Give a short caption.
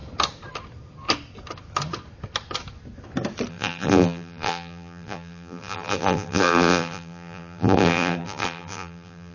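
Scattered clicks and knocks of metal tools and transmission parts being handled on a steel workbench during work on an automatic transmission's valve body.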